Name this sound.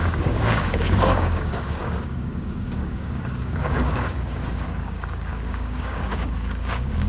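SUV engine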